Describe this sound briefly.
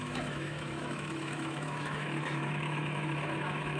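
Hydraulic power pack of a concrete cube compression testing machine running with a steady hum while the cube is under load, with a few sharp clicks.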